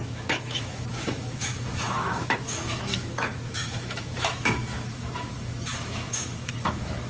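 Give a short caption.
Metal serving tongs clinking and scraping against a stainless-steel steam-table pan, several sharp clinks at irregular intervals, over a steady low hum.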